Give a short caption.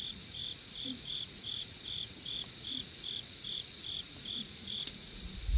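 Crickets chirping steadily at night.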